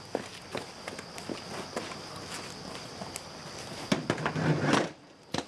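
Irregular sharp clicks and pops as insects strike and burn on a hot film light, with a steady thin high tone behind them. The clicks bunch up and get louder a little before the end, then briefly stop.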